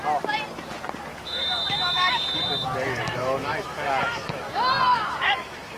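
Indistinct voices of spectators and players calling out across an outdoor soccer field, with a steady high whistle blast of over a second starting about one and a half seconds in, and a few sharp knocks.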